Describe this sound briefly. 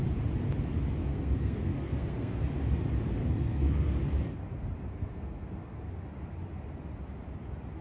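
Outdoor city ambience: a steady low rumble of distant traffic and wind.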